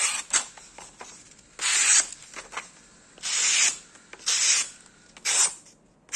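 Small, freshly sharpened Victorinox knife slicing through a sheet of paper in about six short strokes, each a dry hissing rasp. The quick, clean cuts are the sign that the edge now cuts well.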